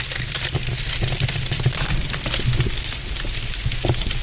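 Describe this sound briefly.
Wood fire crackling in a fireplace: a continuous run of small crackles and snaps, with a few louder pops spread through, over a faint low rumble.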